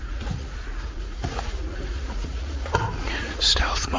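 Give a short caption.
Hushed whispering voices, with scattered sharp clicks and a low steady rumble underneath.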